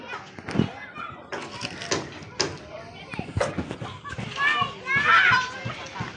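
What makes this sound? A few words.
children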